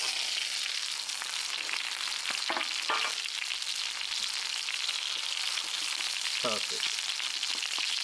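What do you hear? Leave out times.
Steak frying in oil in a pan on a wood-burning stove.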